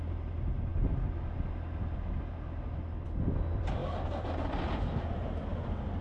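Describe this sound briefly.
Diesel semi tractor running with a steady low drone as it slowly pulls a loaded lowboy trailer, with scattered clicks and knocks.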